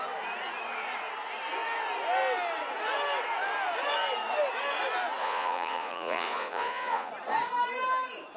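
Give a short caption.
A crowd of men shouting and calling over one another, the handlers and onlookers urging the bulls on as they haul the stone block. A brief lull comes first.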